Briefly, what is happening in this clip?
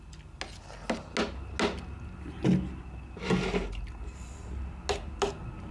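Metal spoon clinking and scraping against a stainless steel plate of rice and milk.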